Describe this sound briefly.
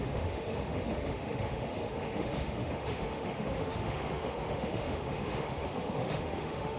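Train running on the rails.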